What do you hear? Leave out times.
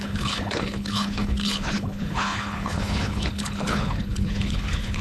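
Scattered clicks and scrapes of a fishing rod and reel being handled on a kayak, over a steady low hum.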